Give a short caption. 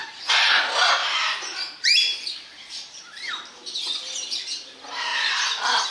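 Parrots calling.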